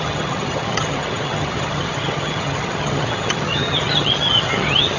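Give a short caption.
Small birds chirping in short rising and falling calls over a high insect buzz that pulses on and off, with a few sharp clicks.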